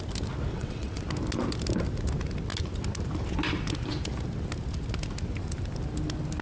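Close-up handling of a new phone and its cardboard box: a few sharp clicks and taps and light crackling as fingers work the coiled charging cable out of the box's paper tray, over a steady low background hum.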